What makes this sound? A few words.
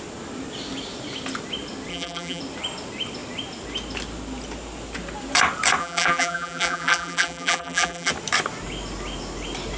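birds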